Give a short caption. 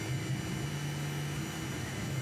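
Tormach CNC mill running with its spindle whining steadily while the 1/4-inch ball end mill moves above the part without cutting, because the tool offset is set wrong. A low motor hum under the whine shifts pitch in steps as the axes move.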